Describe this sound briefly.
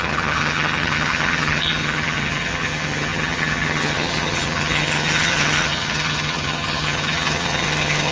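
Motor vehicle engines running on the road alongside.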